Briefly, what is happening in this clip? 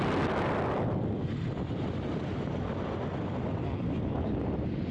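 Wind buffeting the microphone on a moving motorcycle, with the engine and road noise running underneath.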